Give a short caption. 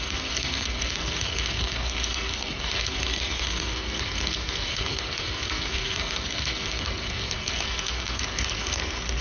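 Shielded metal arc (stick) welding with a 1/8-inch 7018 electrode at about 108 amps, running a vertical-up bead: the arc crackles and sizzles steadily with a dense patter of small pops.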